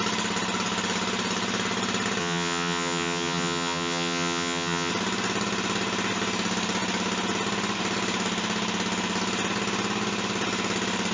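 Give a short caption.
BSA B44 441 cc single-cylinder four-stroke engine running steadily on a little throttle just after being kick-started, its carburettor not yet set up.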